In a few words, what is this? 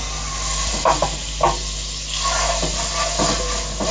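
sizzling butter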